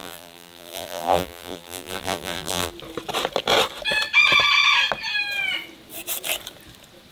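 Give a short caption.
A knife cutting up a whole raw chicken on a wooden board, with irregular sharp knocks of the blade against the board.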